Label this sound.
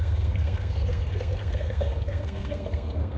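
pouring liquid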